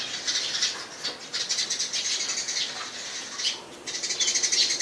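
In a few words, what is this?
sparrow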